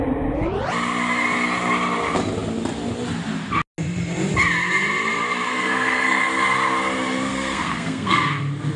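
Nissan 200SX drifting: its engine is held high, the revs swelling and dipping, while the rear tyres squeal in a steady high tone. The sound cuts out for a moment about three and a half seconds in, then a second slide with the same engine and tyre squeal follows.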